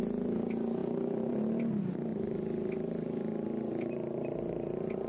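A motor engine running steadily and loudly, with a faint regular ticking over it.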